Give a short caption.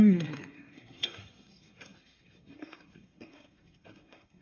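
A person bites into and chews a crisp fried plantain cup filled with ground beef and cabbage.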